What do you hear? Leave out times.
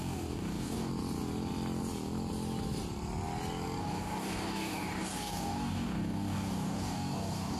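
A small engine running steadily.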